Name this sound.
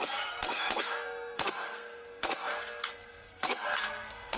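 pistol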